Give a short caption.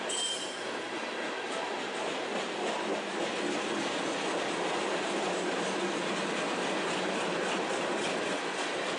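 Freight cars of a CN train rolling past close by: a steady loud rumble and clatter of steel wheels over the rails, with rapid clicking from the rail joints.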